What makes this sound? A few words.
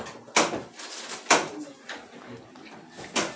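knock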